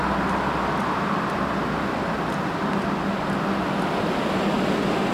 Newington Rd, Newcastle upon Tyne, UK - Industrial units
Walking Festival of Sound
13 October 2019
Industiral units, electrical noise/hum, 3 in a row.